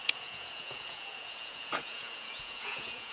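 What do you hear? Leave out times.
Forest ambience: a steady high-pitched insect drone, with scattered short bird chirps and a few clicks.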